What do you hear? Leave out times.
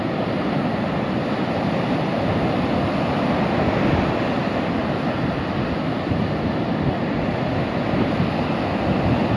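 Steady rushing wash of ocean surf breaking on a sandy beach, with wind buffeting the microphone.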